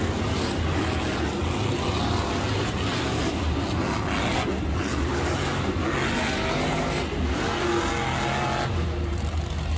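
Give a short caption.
Monster truck engines, supercharged V8s, running and revving loudly and continuously.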